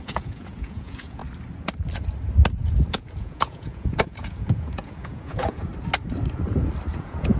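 A big knife scraping the scales off a large fish on a wooden chopping block, making irregular sharp clicks and taps about one or two a second. A rising rush of noise starts near the end.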